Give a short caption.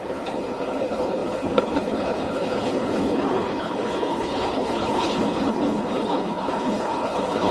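Rhaetian Railway train running on the Bernina line, a steady rumble of wheels on rails with scattered clicks.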